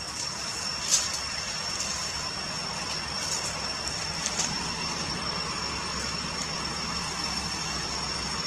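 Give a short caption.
Steady outdoor background: a continuous low rumble with a thin high-pitched whine held on top.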